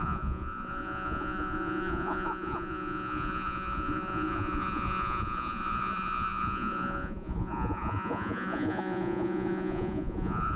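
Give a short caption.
Toyota GR Supra being drifted, heard from inside the cabin: the engine revs rise and fall again and again while the tyres squeal in long stretches.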